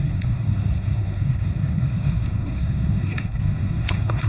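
Needle-nose pliers picking at an HP 32SII calculator's keyboard contact area to peel up the old pressure foam: a few small, sharp metallic ticks and light scrapes, clearer in the second half, over a steady low hum.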